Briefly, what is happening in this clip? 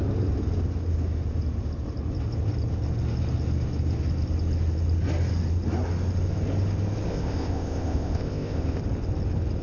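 Crate Late Model dirt race car's V8 engine heard from inside the cockpit at racing speed.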